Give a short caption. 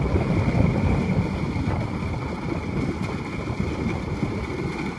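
Kubota rice combine harvester's diesel engine running steadily while it cuts through a rice paddy.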